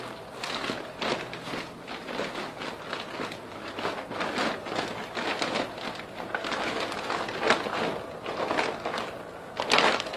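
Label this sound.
plastic sheet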